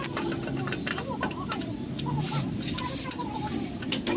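Scattered sharp metal clicks and taps from hand work on a truck's front brake backing plate, over a low steady hum.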